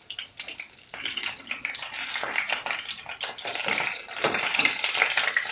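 Chicken drumsticks sizzling in hot oil in a frying pan as they are turned over with tongs. A few clicks and taps come first, then the sizzle grows louder and denser from about a second in.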